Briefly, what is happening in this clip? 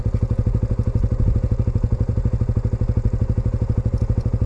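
KTM Duke 125's single-cylinder four-stroke engine idling steadily through an Akrapovic slip-on exhaust.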